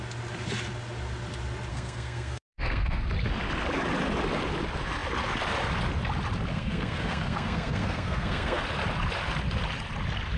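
A steady low hum of the sailboat's engine heard below deck, then, after a sudden cut, wind buffeting the microphone and sea rushing along the hull of the sailboat as it runs heeled under way.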